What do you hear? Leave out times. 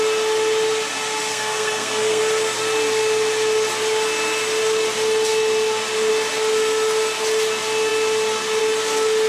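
Bissell Cleanview Helix 12-amp bagless upright vacuum switched on: its motor spins up quickly and settles into a steady high whine.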